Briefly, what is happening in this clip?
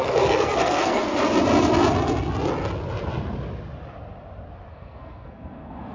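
Jet aircraft making a fast low pass.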